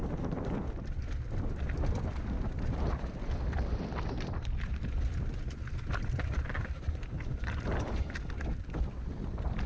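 Wind rushing over the microphone of a bike-mounted camera while riding a mountain bike, with the rumble of tyres and frequent clicks and rattles from the bike over rough ground.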